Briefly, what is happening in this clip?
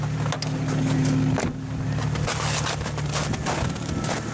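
Jeep Cherokee engine running steadily, with scattered knocks and clicks.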